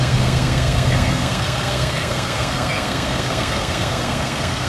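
Steady outdoor background noise with a low, even hum throughout, and a few faint short bird chirps about one to three seconds in.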